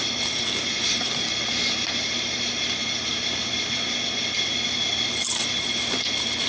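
A person chewing food with a full mouth, with a few short sharp clicks, over a steady hum in the room.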